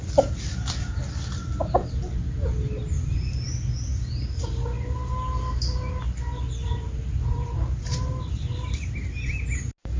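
A rooster clucking a few short times near the start, with small birds chirping high in the background. About halfway through comes a run of low, evenly repeated bird calls.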